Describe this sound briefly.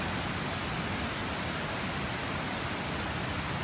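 Steady rushing of a rocky mountain stream, an even hiss of water with no distinct events.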